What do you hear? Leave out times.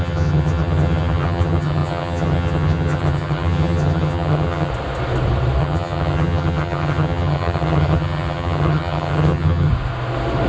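Outboard motor running steadily with the boat under way, a low drone under the rush of water past the hull and wind.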